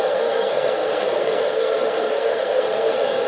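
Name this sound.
lathe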